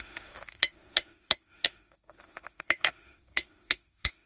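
Steel hammer striking a quartz rock to break it open and look for gold inside: a dozen or so sharp clinks, often in quick runs of about three a second. A brief steady tone sounds at the very start.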